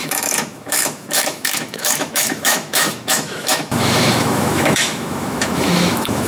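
Small ratchet wrench clicking at about five clicks a second as a 10 mm bolt is turned. The clicking stops about four seconds in, leaving a steady hiss with a couple of single light clicks.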